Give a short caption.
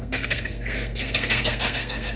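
Irregular rustling, scratching and rubbing as a poodle puppy's curly fur and the hands holding it brush against the microphone while it is cuddled.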